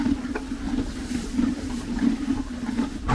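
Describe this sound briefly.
Horses chewing hay close to the microphone.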